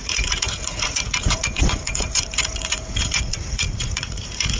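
Spinning reel being cranked, its handle and rotor giving a rapid, uneven ticking as line is wound in, with one low thump a little under two seconds in.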